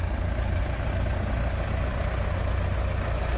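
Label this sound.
tractor engine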